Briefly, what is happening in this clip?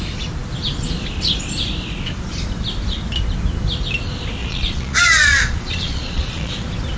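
Crow cawing.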